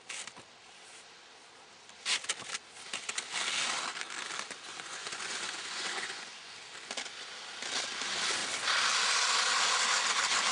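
Skis scraping and hissing over packed snow, building to its loudest near the end as a skier carves close by, with a few sharp clicks and knocks about two and a half seconds in.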